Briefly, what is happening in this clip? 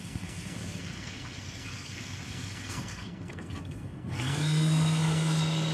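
Sink unit in a Metro-North M7 railcar restroom.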